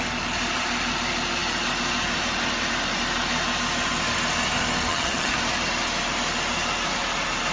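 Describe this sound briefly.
Car engine idling steadily with a rapid, regular ticking over the running noise, which the owner suspects is lifter noise.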